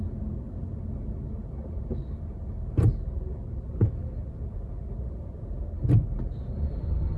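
Low steady rumble of a car heard from inside its cabin while it waits in traffic. Three sharp knocks come through: the first two a second apart, the third about two seconds later.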